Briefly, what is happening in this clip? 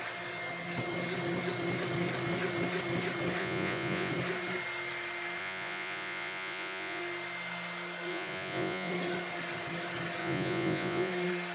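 Electric stick blender running in a tub of goat milk soap batter, mixing in green colorant.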